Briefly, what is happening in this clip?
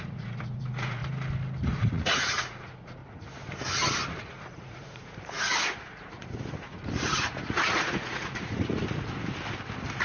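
Masking paper and tape pulled off a 3M Hand-Masker and pressed along a garage door's frame.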